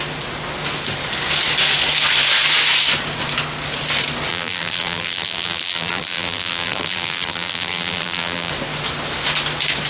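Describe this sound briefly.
Wrapping paper tearing and crinkling in several short bursts as a present is unwrapped, with a few light knocks of a cardboard box, over a steady low hum.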